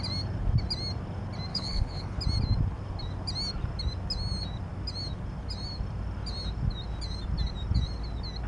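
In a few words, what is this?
gyroplane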